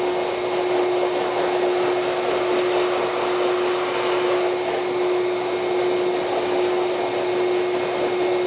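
Master Blaster 4.0 bird blower running steadily, air rushing from its hose nozzle with a steady whine. It is blowing dry the feathers of a washed pheasant skin, the last stage of drying before mounting.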